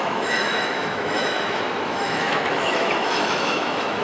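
Steady background noise of a large indoor sports hall, with faint high whines or squeaks coming and going.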